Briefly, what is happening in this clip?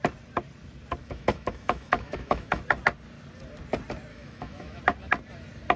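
Cleaver chopping braised pork skin on a plastic cutting board.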